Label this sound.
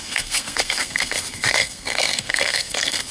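grooming brush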